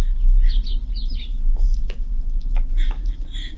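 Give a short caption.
Low steady rumble of wind on the microphone.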